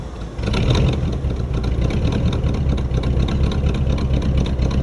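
A 1966 Ford F-100's V8 engine idling steadily with an even low pulse, coming up louder a little under a second in.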